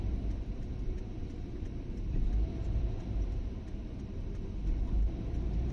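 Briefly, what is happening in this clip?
Car in motion heard from inside the cabin: a steady low engine and road rumble, swelling briefly a few times.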